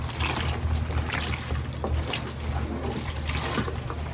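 Water pouring in a steady stream from a kettle into a large pot of foamy liquid soap, splashing, while a wooden spoon stirs the mixture.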